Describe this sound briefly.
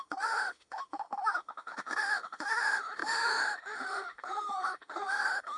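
White-breasted waterhen calling.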